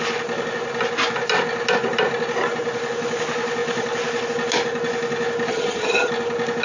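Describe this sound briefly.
Wood lathe, a Laguna Revo 1836, spinning a rough black locust bowl blank with a steady hum and a high whine. Scattered clicks and taps come over it as the turning tool is brought up.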